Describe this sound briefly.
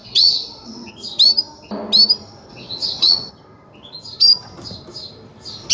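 Female canary giving its mating call.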